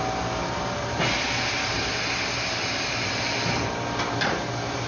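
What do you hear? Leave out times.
Haas EC-400PP horizontal machining center running: a steady hum with a motor whine.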